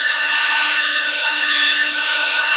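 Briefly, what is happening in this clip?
Small fine-bladed electric saw starting up and running at a steady high whine as it is run up the lap joint between a clinker plank and the stem, trimming the half lap a millimetre at a time for a close fit.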